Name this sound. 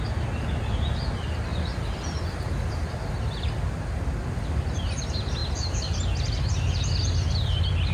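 birds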